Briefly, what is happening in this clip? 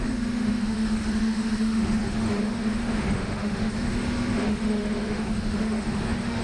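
F450 quadcopter's four electric motors and propellers buzzing steadily in flight, heard close up from on board.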